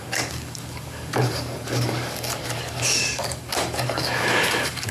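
Page of a hardcover picture book being handled and turned: a few light taps and clicks, then paper rustling as the page is lifted over.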